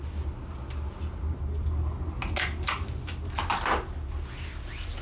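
Sharp plastic clicks and light rustling from a hand-held price-tag gun and paper tags being handled while tagging clothes: two clicks about two and a half to three seconds in, then a quick cluster near four seconds, over a steady low hum.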